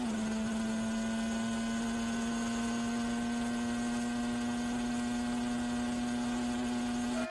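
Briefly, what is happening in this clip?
Onboard recording of a Williams FW16 Formula 1 car's Renault V10 at full throttle.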